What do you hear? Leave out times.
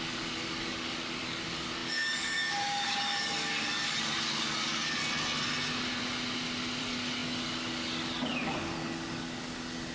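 Biesse Rover 35 CNC machining centre routing a solid-wood door frame piece: a steady spindle whine.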